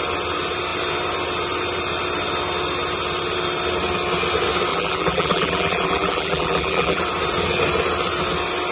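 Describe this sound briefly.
Electric mixer running steadily at an even speed, its beater whipping egg whites in a metal bowl to a froth.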